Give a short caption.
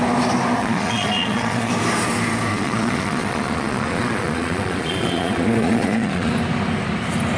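Steady low engine hum of motor traffic over a noisy background.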